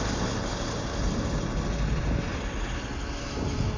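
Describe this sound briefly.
Replica Panther tank on the move: its engine running and steel tracks clanking steadily.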